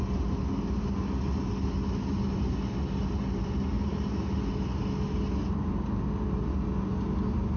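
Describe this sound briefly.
Cabin noise of a Boeing 737 MAX 8 taxiing, its CFM LEAP-1B turbofans running at low power with a steady rumble and hum.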